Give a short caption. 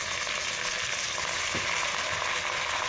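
Sliced onions, bay leaves and whole spices sizzling as they fry in hot oil in a pan.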